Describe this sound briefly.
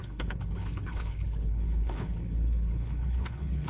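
Plastic clicks and knocks of a car head unit, its wiring and the dashboard trim being handled and pushed into the dash.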